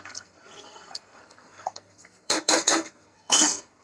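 A spoon stirring thin curry in an aluminium pressure-cooker pot: soft scraping and sloshing, then three quick clanks of the spoon against the pot about two and a half seconds in, and one more shortly after.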